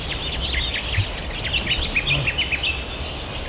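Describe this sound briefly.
Bush ambience with wild birds chirping.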